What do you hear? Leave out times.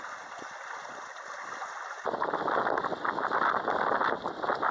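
Water rushing and splashing past the hull of a sailing proa.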